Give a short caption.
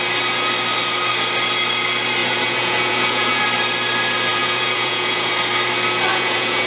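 Bandsaw running steadily with its dust collector drawing through the hose while the blade cuts a western red cedar paddle blank.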